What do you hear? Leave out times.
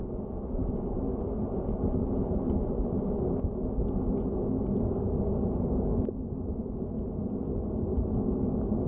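Road bike rolling along an asphalt path: a steady rumble of tyre noise mixed with wind buffeting the microphone, with a few faint ticks.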